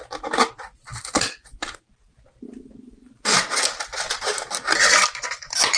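Craft knife blades cutting and scraping XPS insulation foam: a few short scratching strokes, a pause, then a longer stretch of dense scratchy cutting.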